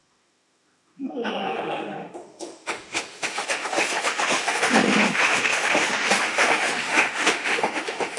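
A second of silence, then an audience laughing and cheering, breaking into applause about three seconds in.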